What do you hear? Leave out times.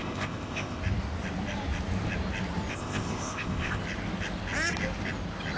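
Waterfowl calling.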